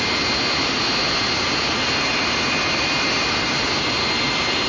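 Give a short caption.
A Westinghouse J34 turbojet running at part throttle, pushing a pontoon boat: a loud, steady rushing roar with a high whine held over it.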